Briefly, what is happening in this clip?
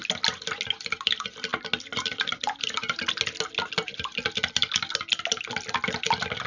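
Wooden chopsticks whisking raw eggs in a stainless steel bowl: fast, continuous clicking of the sticks against the metal with wet slapping of the beaten egg.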